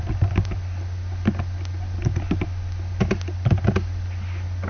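Keystrokes on a computer keyboard, typed in short irregular runs with brief pauses, over a steady low hum.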